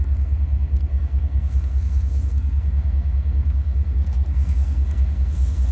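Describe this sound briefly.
Steady low rumble as a CN freight train approaches, its diesel locomotives running.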